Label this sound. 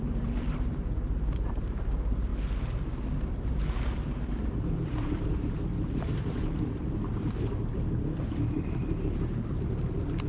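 boat hull splash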